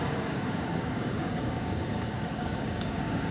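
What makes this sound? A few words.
car engine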